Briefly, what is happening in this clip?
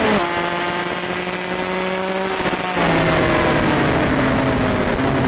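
Honda CR85's 85cc two-stroke single-cylinder engine revving under a rider, its pitch climbing and falling with the throttle.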